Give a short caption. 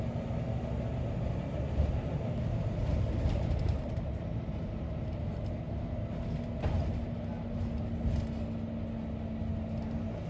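A service bus's engine running and road noise inside the passenger cabin as the bus drives, a steady low rumble with a held engine tone.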